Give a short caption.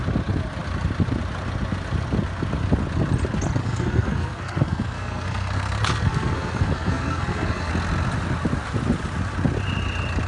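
Farm tractor engine running steadily, loud and close, with a continuous low hum.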